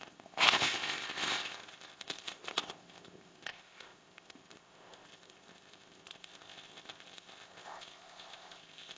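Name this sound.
tinder fire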